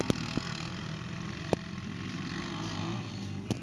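4x4 ATV engine running as the quad spins on loose dirt, its pitch wavering up and down, with a few sharp clicks near the start and near the end.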